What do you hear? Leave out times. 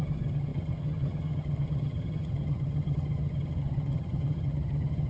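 Indian V-twin motorcycle engine running under way, heard from the rider's seat.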